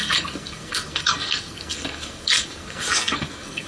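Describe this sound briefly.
Close-up wet eating sounds: biting and chewing juicy ripe mango and mandarin segments, with irregular sharp mouth clicks and smacks.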